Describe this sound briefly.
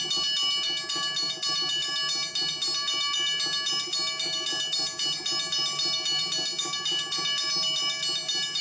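WABCO BA-10 mechanical railroad crossing bell ringing continuously with rapid strikes, its gong's several tones sounding together and holding steady. The striker is wired to run as fast as its rotary solenoid and contacts can move, much faster than the bell is meant to ring in service.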